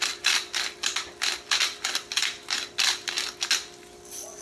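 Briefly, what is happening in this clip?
Hand-twisted pepper and salt grinders cranked over a bowl of vegetables.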